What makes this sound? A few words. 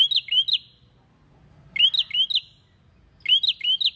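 songbird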